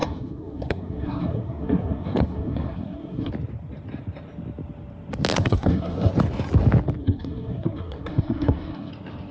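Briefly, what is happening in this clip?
Rear-loading garbage truck running with a steady hum while its crew empties trash cans into the hopper by hand.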